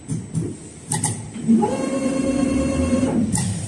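Richpeace two-head automatic perforation sewing machine running: a few sharp mechanical clicks, then a steady motor whine that ramps up just under two seconds in, holds for about two seconds, and winds down.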